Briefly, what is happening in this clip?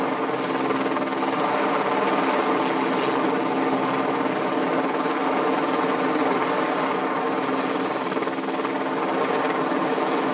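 Helicopter hovering with an underslung load on a long line: a steady drone of several held tones at a constant pitch.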